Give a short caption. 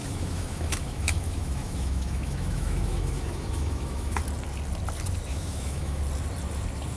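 Steady trickling of water from a garden pond, under a patchy low rumble, with a few sharp clicks.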